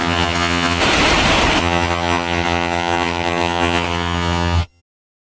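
Heavy rain and rushing floodwater in a street: a steady wash of noise that cuts off suddenly about four and a half seconds in.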